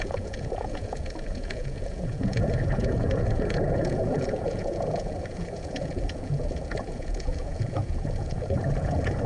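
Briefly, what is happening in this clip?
Underwater, a scuba diver's breathing.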